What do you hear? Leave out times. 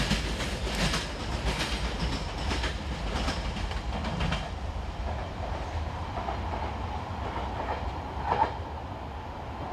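Train running past on the rails, its wheels clacking rapidly over rail joints with a faint whine from its drive.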